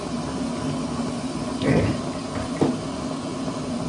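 Preheating burner of an Optimus kerosene marine stove burning under the left burner, a steady low hiss and hum while it heats the burner so the kerosene will vaporise. A soft thump comes about two seconds in and a short knock a moment later.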